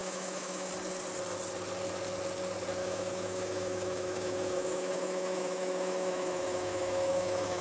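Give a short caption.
Electric kitchen mixer grinder running at a steady high speed with a constant whine, grinding dry whole pepper to powder in its steel jar.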